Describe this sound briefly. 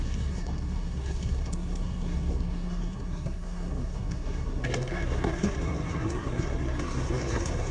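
Outboard motor running steadily, with water noise against the boat.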